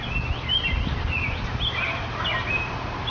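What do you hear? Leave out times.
Songbirds chirping over a steady low outdoor rumble.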